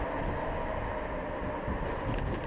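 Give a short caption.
Electric scooter riding along a town road.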